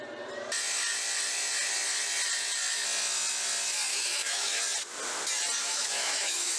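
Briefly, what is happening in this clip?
A power tool cutting wood.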